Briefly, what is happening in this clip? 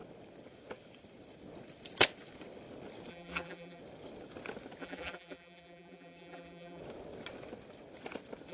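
Mountain bike riding over a dirt and rocky singletrack: a steady rumble of tyres and moving air, with scattered sharp clicks and knocks as the bike rattles over rocks.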